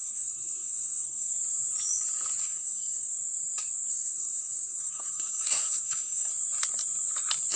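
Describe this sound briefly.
Steady, high-pitched drone of insects, with a few scattered short clicks and knocks.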